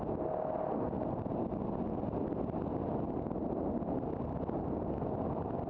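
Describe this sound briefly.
Steady road and engine noise of a car being driven, with a faint hum that drifts slightly in pitch.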